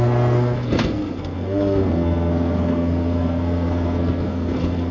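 Fiat X1/9's inline-four engine pulling along, heard from inside the cabin. About a second in there is a click and a brief dip, then the engine settles at a lower steady pitch, as with an upshift.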